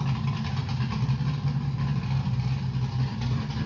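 The 1966 Ford Mustang restomod's 347 stroker small-block V8 running steadily at low revs, a throaty exhaust note from its big Comp cam.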